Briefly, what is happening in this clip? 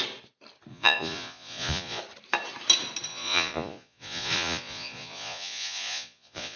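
Eating sounds and a few short metallic clinks of a knife against a dish.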